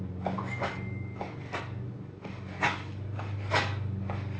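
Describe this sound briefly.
Kitchen knife cutting raw bacon on a plastic cutting board. The first strokes are light taps.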